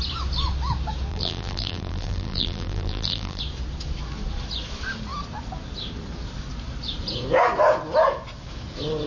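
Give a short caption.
Husky puppies barking in play.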